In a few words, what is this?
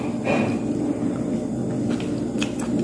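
tableware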